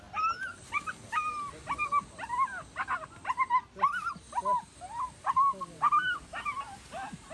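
A trapped puppy whimpering and yelping over and over, short rising-and-falling cries two or three a second, the distress cries of a pup stuck in a gap under a concrete wall.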